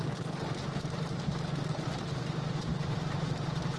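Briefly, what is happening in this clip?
Car engine idling with a steady low hum.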